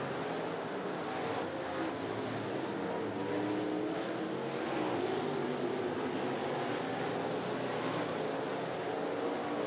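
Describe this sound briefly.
Several dirt-track stock cars racing laps, their engines running hard together in an overlapping, rising and falling drone.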